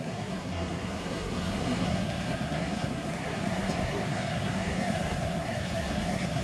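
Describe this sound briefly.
A Ram 1500 pickup's engine being started by the key fob's remote start. After a few clicks.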